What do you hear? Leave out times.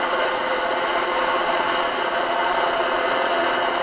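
A steady, even hiss with a few faint steady hum tones and no distinct events.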